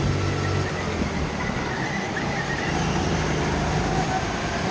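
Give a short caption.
Go-kart lapping an indoor track, heard from onboard: the kart's motor pitch rises as it speeds up on the straights and drops back into the corners, several times over, over a steady rushing noise.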